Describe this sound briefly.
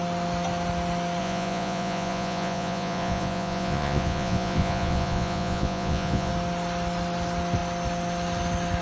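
Hydraulic container tilter's power unit running with a steady mechanical hum.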